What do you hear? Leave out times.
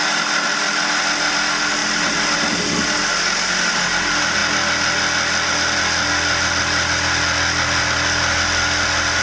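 Power tool cutting through an old cast iron sewer pipe, running steadily and without pause.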